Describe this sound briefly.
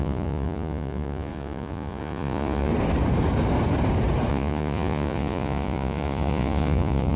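Pacific Ocean surf breaking and washing over a rocky shore.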